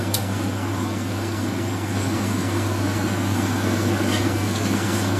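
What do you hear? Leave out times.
Steady low hum of an electric glass-top cooktop heating a pan of water with sliced lotus root.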